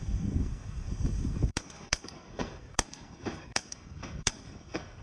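Wind buffeting the microphone, then from a bit under two seconds in the wind drops away and a string of sharp, irregular pops follows, about five loud ones and several fainter.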